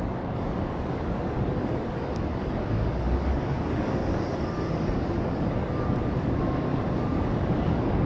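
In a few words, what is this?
subway train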